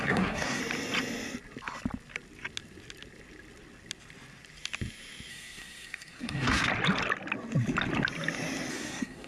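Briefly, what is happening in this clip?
Scuba diver breathing through a regulator.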